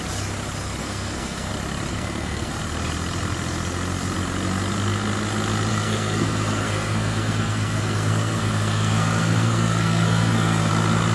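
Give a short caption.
New Holland 5500 tractor's diesel engine running steadily as it pulls a heavily loaded sugarcane trailer, growing louder as the tractor approaches and comes close.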